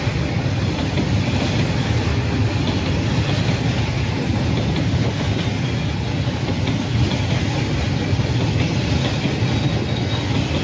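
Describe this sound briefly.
Freight train of covered boxcars rolling past close by: a steady rumble and clatter of steel wheels on the rails.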